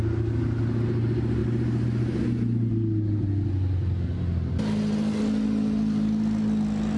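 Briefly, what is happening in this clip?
Car engines running, heard in several short abrupt segments.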